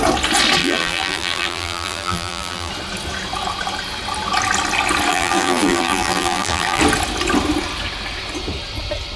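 A toilet flushing: a rush of water starts suddenly about half a second in, swells again a few seconds later, then fades as the cistern refills.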